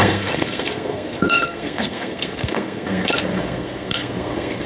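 A metal pan clinking and knocking as raw potato slices are handled in it: about five light knocks, two of them ringing briefly like struck metal.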